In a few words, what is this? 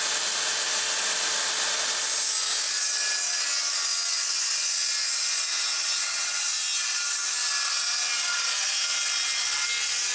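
circular saw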